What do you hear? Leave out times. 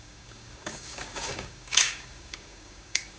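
Scattered light taps, scrapes and clicks of hand handling as a plaster rock casting is pressed into place on hot glue.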